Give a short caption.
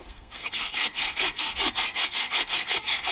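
Hand bow saw cutting through a log.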